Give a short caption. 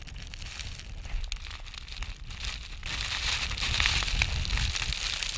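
Snow hissing and crackling during a descent of a powdery slope, with flying snow and wind buffeting the microphone.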